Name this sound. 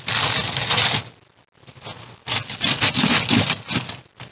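aluminium foil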